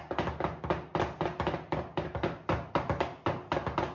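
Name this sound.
striking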